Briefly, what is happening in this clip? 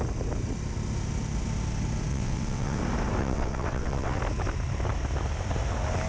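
Heavy wind rushing over the microphone on a KTM 1290 Super Adventure at about 90 km/h, with the bike's V-twin engine running underneath and its pitch rising and falling a little with the throttle.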